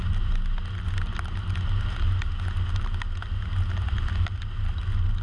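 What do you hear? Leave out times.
Car driving through rain on a wet road, heard from a camera mounted low on the outside of the car: a steady low rumble with the hiss of tyres and spray on the wet pavement over it.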